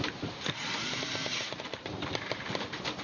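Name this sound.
cordless drill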